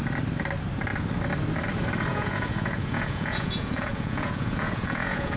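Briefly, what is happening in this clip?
A Yamaha RX-King's single-cylinder two-stroke engine running at low speed through a Packing Power exhaust.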